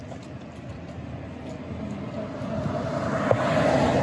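A motor vehicle approaching on the street, its engine and tyre noise swelling steadily louder and peaking near the end.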